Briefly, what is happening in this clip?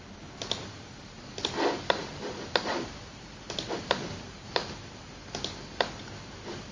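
Computer mouse clicking: about ten sharp single clicks at irregular intervals.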